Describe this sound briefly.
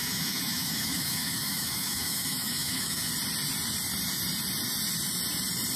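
A steady, unchanging hiss with a low rumble beneath it, with no separate knocks or clanks.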